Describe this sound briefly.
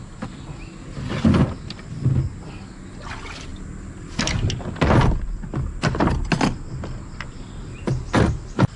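Irregular knocks and thumps of fishing gear, a plastic tackle box and an outboard fuel tank, being lifted out of a wooden boat and set down on wooden jetty planks, about ten in all.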